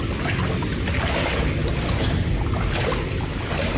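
Shallow water running along the floor of a corrugated metal culvert pipe, with wading boots splashing through it at about two steps a second.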